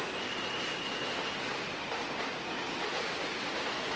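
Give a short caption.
An R160A-2 subway train pulling away from the station.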